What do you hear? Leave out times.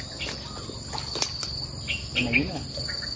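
Insects chirring in a steady high-pitched drone, with scattered clicks and rustles over it.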